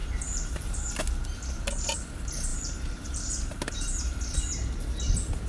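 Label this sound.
bird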